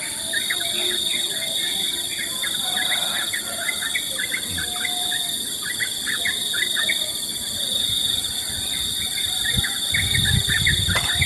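Small songbirds chirping over and over in a morning chorus, over a steady high drone of insects. A low rumble on the microphone comes in near the end.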